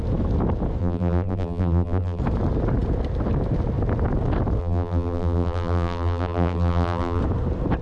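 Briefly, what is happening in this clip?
Wind buffeting an outdoor microphone: a loud, steady rumble broken by frequent crackles.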